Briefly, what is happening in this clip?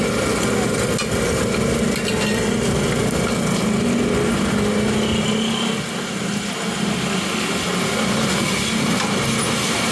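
Street traffic.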